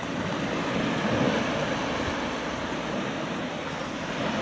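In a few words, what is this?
waves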